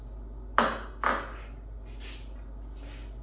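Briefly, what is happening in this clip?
Wooden spoon and bowls knocking and clinking as ingredients are scraped from a small ceramic bowl into a glass salad bowl.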